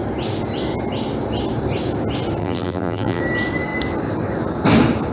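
Background insect and bird ambience: a steady high hum with a regular run of short chirps, and a brief thin whistle near the middle. A short, louder noise cuts in about four and a half seconds in.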